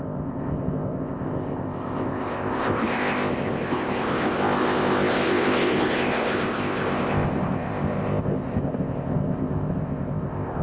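Boeing 787-8 airliner on final approach passing low overhead with its gear down. The jet noise and rushing air swell to a peak about five seconds in, with a sweeping, phasing quality as it goes over, then ease off as it moves away. Wind buffets the microphone.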